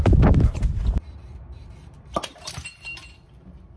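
A loud crash of something breaking, a dense clatter of impacts lasting about a second, followed by a few faint clicks.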